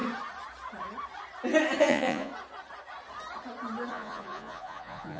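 A woman laughing and chuckling, with a loud burst of laughter about two seconds in, and bits of talk mixed in.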